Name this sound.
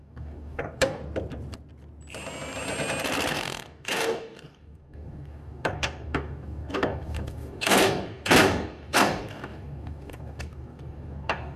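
power tool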